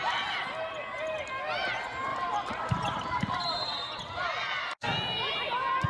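Sounds of an indoor volleyball rally: the ball struck a few times, with shoes on the hard court and players calling out. The sound cuts out for a moment about five seconds in.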